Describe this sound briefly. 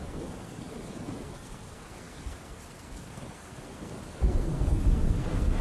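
Steady rain with rumbling thunder.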